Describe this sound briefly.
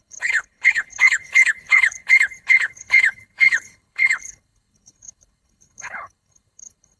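Female grey francolin (teetar) calling.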